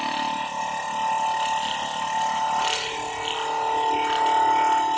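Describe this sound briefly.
CNC wood lathe running, its motor-driven abrasive brush wheel spinning against a turned wooden spindle: a steady motor hum under a whirring, sanding hiss.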